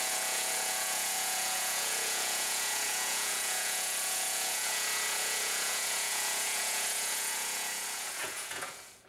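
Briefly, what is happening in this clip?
Power hammer running continuously, its dies rapidly hammering a sheet-metal panel being shaped.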